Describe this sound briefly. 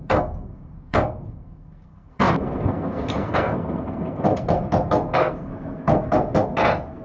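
Hand hammer forging a hot steel bar on an anvil.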